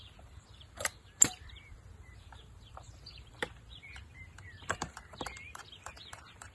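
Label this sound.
birds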